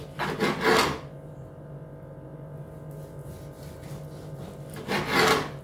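Long carving knife sawing through a crusted roast pork shoulder and rasping on a wooden cutting board, in two strokes about four and a half seconds apart.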